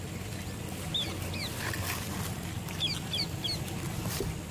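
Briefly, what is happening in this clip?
A small bird chirping: two short bursts of quick high notes over steady low outdoor background noise.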